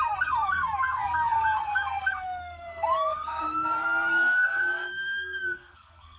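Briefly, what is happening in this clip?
Emergency vehicle sirens sounding in a parade.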